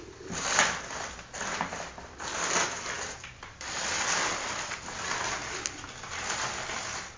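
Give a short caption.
Dry banana leaves rustling and crackling in irregular bursts as they are handled and packed into a cricket-rearing box.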